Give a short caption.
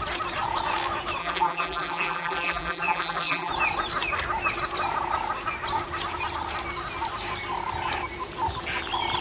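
A chorus of frogs calling.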